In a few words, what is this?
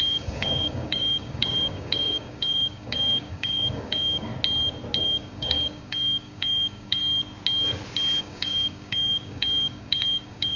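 alarm buzzer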